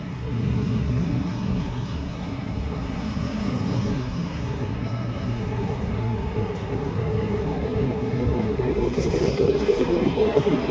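Electric passenger train hauled by an Alstom E-1450-series locomotive approaching and starting to pass, its rumble growing louder from about eight seconds in, with thin high squealing tones from the wheels. A low steady hum fades out in the first few seconds.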